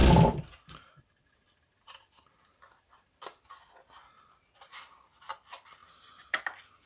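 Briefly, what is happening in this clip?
Handling noise from a plastic 12 V fuse box being taken apart.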